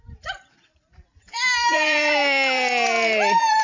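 A dog giving a loud, long, drawn-out howling whine that falls slowly in pitch, about two seconds long, then starting a second one just before the end: excited greeting vocalizing as it jumps up on its owner.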